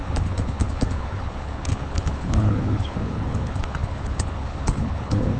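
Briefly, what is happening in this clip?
Computer keyboard being typed on: short clusters of key clicks a few times, over a steady low hum.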